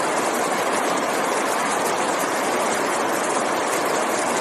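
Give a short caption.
Mountain stream rushing over boulders: a steady, even rush of water with no breaks.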